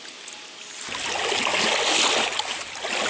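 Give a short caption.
Trout stream water running.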